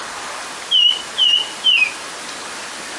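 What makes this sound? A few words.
ring ouzel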